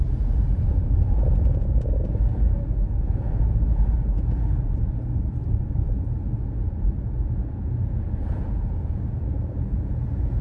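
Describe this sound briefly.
A car driving along a road: a steady low rumble of engine and tyres, with a few brief faint noises over it.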